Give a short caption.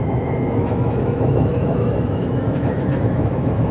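JR Kyushu 303 series electric train heard from inside a motor car while running.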